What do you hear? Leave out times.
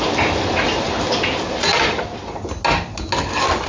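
Household objects being handled.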